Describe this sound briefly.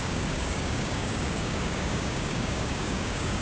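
Niagara's Bridal Veil Falls and the rapids at its base: a steady, loud rush of plunging and churning water.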